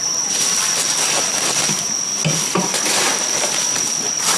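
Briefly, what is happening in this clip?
A steady high-pitched insect trill, with hens scratching and pecking in dirt and dry leaves: soft rustling and a few sharp clicks.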